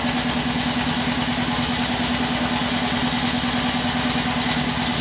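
Wooden fishing boat's inboard engine running steadily under way, a loud, even, rapid beat. It cuts off abruptly near the end.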